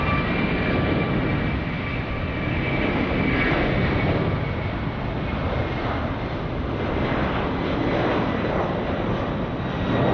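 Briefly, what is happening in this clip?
Airbus A300 freighter's twin jet engines at takeoff power through the takeoff roll and lift-off.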